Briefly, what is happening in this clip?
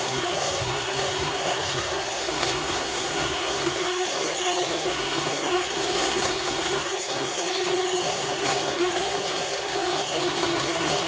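Electric hand mixer running with a steady motor whine, its beaters whisking a whole egg and egg whites into a foam in a glass bowl.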